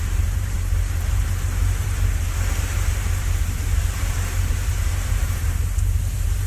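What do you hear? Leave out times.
Steady low rumble of a truck's engine heard from inside the cab, under an even hiss.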